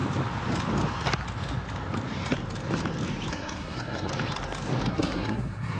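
Riding noise from a road bike on the move: wind on the microphone and rolling road noise, with a few sharp clicks, the loudest near the middle.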